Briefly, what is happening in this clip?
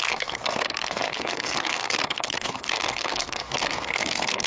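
Thin clear plastic bag crinkling and crackling as it is handled and pulled open by hand, a continuous run of small crackles.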